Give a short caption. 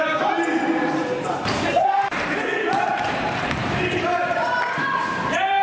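Live sound of a basketball game in a large gym: a ball bouncing on the hardwood court, sneakers squeaking in short pitched squeals, and players' voices echoing in the hall.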